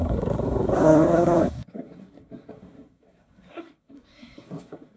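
Yorkshire terrier growling loudly for nearly two seconds, the growl swelling and rising in pitch before it cuts off. Then faint scattered knocks and rustles.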